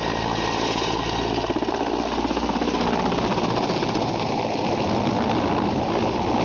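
Helicopter running close by: the rapid, even chop of the rotor blades over the steady drone of the engine.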